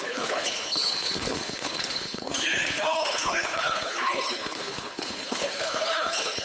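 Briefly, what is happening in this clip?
Basketball game sounds: a ball bouncing on the court floor among players' and spectators' voices, with short high squeaks now and then.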